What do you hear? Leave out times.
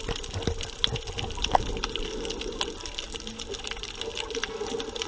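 Underwater sound from a camera below the surface.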